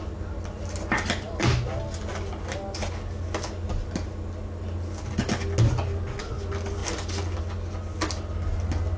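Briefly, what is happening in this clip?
Trading cards and card packs handled on a tabletop.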